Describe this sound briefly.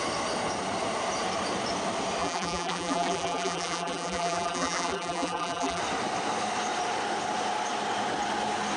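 JR East Joban Line electric trains passing close on the tracks below: loud, steady rolling noise of steel wheels on rail.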